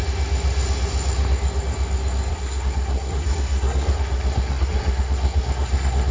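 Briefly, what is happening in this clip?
Norfolk Southern AC44C6M diesel-electric locomotive, a Dash 9 rebuilt from DC to AC traction, running at speed alongside, heard from a vehicle pacing the train. A steady heavy low rumble with a faint steady hum over it.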